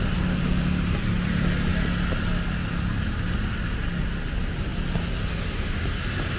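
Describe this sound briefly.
Steady road traffic on a rain-wet street: cars passing.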